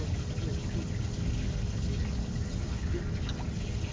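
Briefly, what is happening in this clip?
Wind rumbling on the microphone, with a faint steady hum underneath and a few light ticks scattered through.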